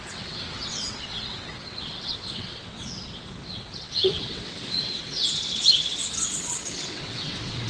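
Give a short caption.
Small birds chirping repeatedly in short calls, with an outdoor background hum.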